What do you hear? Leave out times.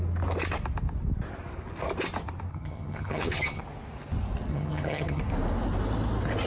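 Onewheel XR electric board stepped off again and again.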